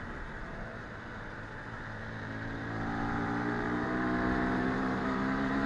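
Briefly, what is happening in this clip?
CFMoto 300NK's single-cylinder engine being ridden hard: it pulls up in pitch several times under throttle, and the revs drop away between pulls as the throttle closes.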